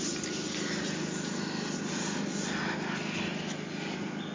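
Hand rubbing across the screen of an interactive display board to erase writing, heard as several short rubbing strokes in the first half or so, over a steady low hum.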